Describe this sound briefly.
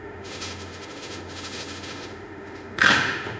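Small hard plastic parts of a handheld mini fan being handled on a table.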